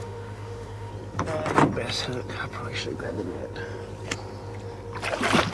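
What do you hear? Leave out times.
A few knocks and clatter of gear being handled in a small fishing boat.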